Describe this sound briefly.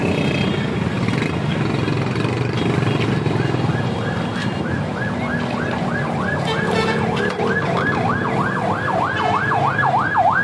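Emergency vehicle siren in a rapid yelp.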